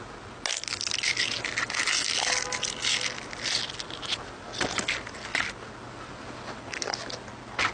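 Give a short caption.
Large black dog eating from glass dishes of kibble, chicken and apple.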